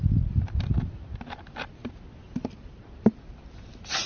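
Plastic soft-drink bottles and a funnel being handled: light knocks and scrapes of plastic, with the last of the cola gurgling into the can at the start and a short hiss near the end.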